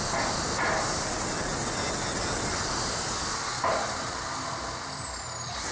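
Small corded angle grinder with a sanding disc, running loud and steady as it deburrs freshly drilled holes in 2 mm steel box tubing. In the second half a high whine falls steadily in pitch, and the noise cuts off shortly before the end.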